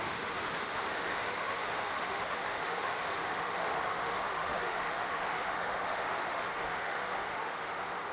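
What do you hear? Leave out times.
Freight train of loaded double-deck car-carrier wagons, hauled by an electric locomotive, rolling past at close range: a steady wheel-and-rail noise with the clatter of the wagons.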